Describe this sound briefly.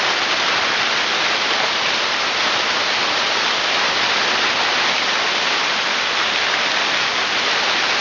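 Snowmelt mountain waterfall rushing steadily.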